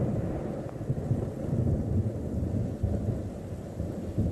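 Heavy rainstorm with gusty wind buffeting the microphone: a loud, uneven low rumble over the hiss of rain.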